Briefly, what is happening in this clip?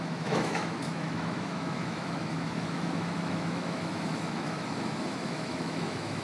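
Kobelco hydraulic excavator's diesel engine running steadily as it digs and loads a dump truck.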